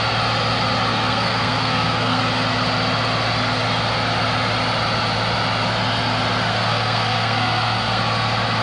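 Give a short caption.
Self-propelled forage harvester chopping maize, with a tractor and trailer running alongside: a steady heavy diesel drone with a low hum and a constant hiss from the chopping and blowing of the crop.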